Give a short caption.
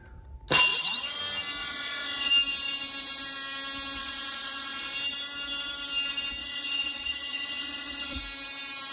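Milwaukee cordless cut-off tool's abrasive wheel whining at high speed as it cuts into stainless steel exhaust pipe.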